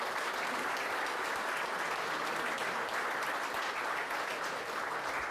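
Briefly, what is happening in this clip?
A standing crowd applauding, many hands clapping together.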